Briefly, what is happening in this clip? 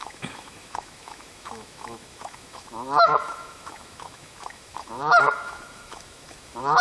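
Canada geese honking.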